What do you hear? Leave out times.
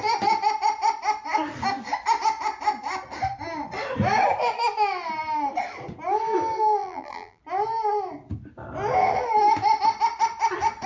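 Baby laughing hysterically.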